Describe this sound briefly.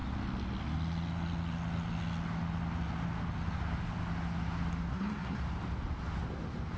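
Highway driving noise heard from a moving car: a steady rush of tyres, wind and traffic.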